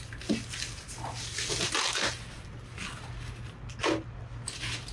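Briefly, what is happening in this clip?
Plastic packing wrap being rustled and pulled off fiberglass fender flares in a cardboard box, in irregular crinkling bursts.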